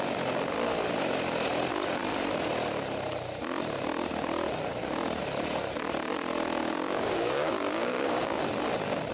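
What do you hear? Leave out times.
KTM 450 XC-F four-stroke single-cylinder dirt bike engine under way on a motocross track, its pitch rising and falling with throttle and gear changes.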